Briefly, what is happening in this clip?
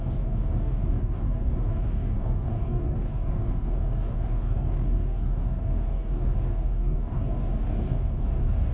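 Steady road noise inside a moving car's cabin: a low rumble of tyres on asphalt and the engine, with a faint steady hum over it.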